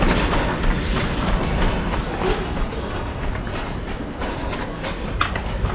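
A runner's footfalls and the rumble and rub of a head-mounted camera on the move, with a few sharp clicks about five seconds in.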